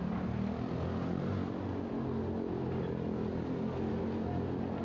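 Motorcycle engine running hard as a stunt rider circles the vertical wooden wall of a wall-of-death drum, giving a steady, loud engine drone.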